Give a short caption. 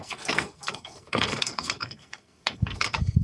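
Rough stones being shifted and set by gloved hands on top of a stone wall, clacking and scraping against each other in irregular clusters.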